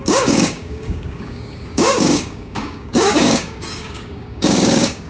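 A dog barking in short, separate barks, three of them a second or more apart. A harsher half-second burst comes near the end.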